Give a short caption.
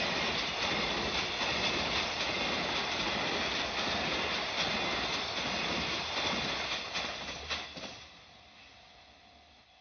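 A freight train hauled by an EF66 electric locomotive passing close by at speed.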